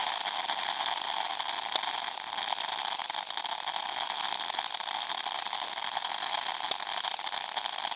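Ground fountain firework spraying sparks with a steady hiss, with a few faint crackles.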